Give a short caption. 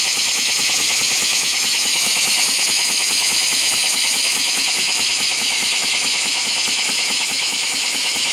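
Small single-cylinder vertical steam engine running under steam, its exhaust blowing out in a steady loud hiss with a fast, even chuffing beat.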